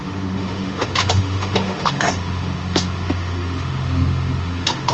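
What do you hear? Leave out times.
Computer keyboard keys and mouse buttons being pressed in a few short clusters of taps, faint, over a low steady hum.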